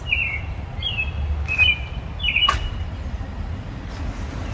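A bird chirping in short falling notes, four in the first three seconds or so, over a steady low rumble of outdoor background noise, with a couple of sharp clicks among the chirps.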